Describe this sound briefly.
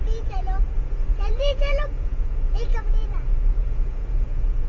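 Low, steady rumble of a car heard from inside it, with short phrases of a high-pitched voice talking over it now and then.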